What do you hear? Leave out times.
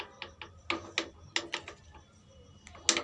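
Metal spoon scraping and clinking against the inside of a pressure cooker while stirring and fluffing cooked basmati rice. It is a string of sharp clicks, with a few longer scrapes.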